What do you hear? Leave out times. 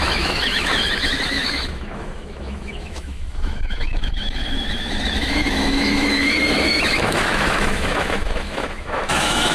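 CYC X1 Pro Gen 4 mid-drive electric motor whining under power on the 72-volt test bike. Its pitch rises as the bike accelerates and falls away again, several times over, above a rumble of riding noise.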